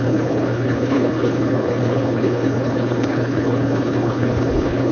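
Steady low electrical hum under a constant hiss, the background noise of the recording, with a couple of faint ticks.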